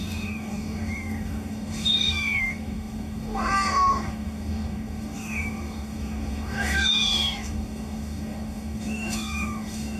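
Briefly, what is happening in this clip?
Young kittens mewing.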